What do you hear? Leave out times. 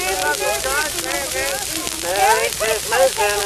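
Several voices talking and calling over one another.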